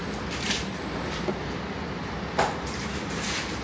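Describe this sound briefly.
Steady background rush with a handful of short, sharp knocks and clicks.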